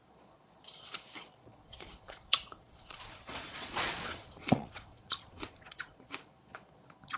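Close-up chewing of a fresh strawberry: soft wet mouth sounds, lip smacks and small clicks, faint, with one sharper, louder sound about halfway through.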